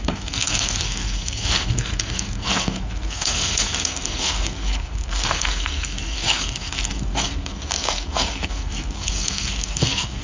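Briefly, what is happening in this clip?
Hands kneading and pulling apart a textured slime, making dense crackling and tearing sounds.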